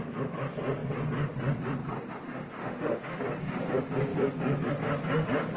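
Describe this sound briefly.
Stand-up jet ski engine revving hard in a small pool over churning, splashing water. Its pitch climbs and drops repeatedly.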